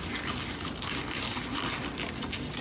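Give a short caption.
Disposable gloves crinkling and rustling as they are pulled on and worked over the hands, with scattered light clicks and taps.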